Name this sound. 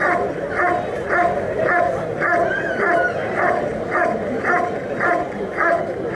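dog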